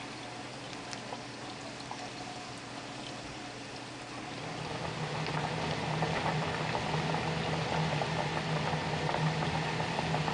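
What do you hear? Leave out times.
Battered potato pieces deep-frying in a pot of hot oil, the oil sizzling and bubbling steadily with scattered pops.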